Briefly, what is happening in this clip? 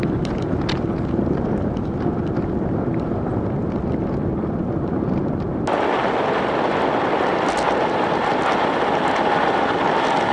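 Steady rush of wind on the microphone and wheel rolling noise from a kick scooter being ridden, with a low rumble and a steady hum.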